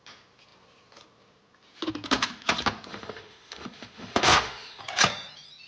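Plastic lid of an electric pressure cooker being set onto the steel pot and twisted shut: a run of clunks, clicks and scraping, the loudest knock about four and a half seconds in, as the lid seats and locks for pressure cooking.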